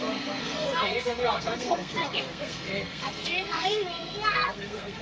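Several voices, a child's among them, talking over one another in short bits, over a steady low hum.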